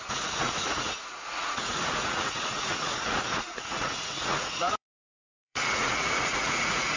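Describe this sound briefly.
Handheld angle grinder grinding down the welded joints of a steel window grill.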